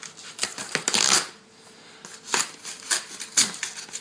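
A cardboard screen-protector package being handled and pulled open by hand: irregular crinkles, scrapes and snaps of card, with the longest and loudest rustle a little under one and a half seconds in.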